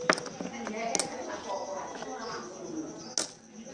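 Coins clinking as they are handled and set down on a cloth-covered table: a few sharp clinks, one shortly after the start, one about a second in and one near the end.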